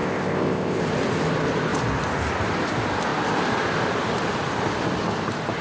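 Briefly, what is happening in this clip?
A road vehicle passing.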